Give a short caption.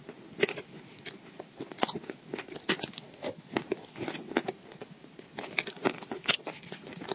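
Close-miked mouth sounds of someone eating a thick, creamy paste: wet, sticky smacking of the lips and tongue with frequent irregular clicks.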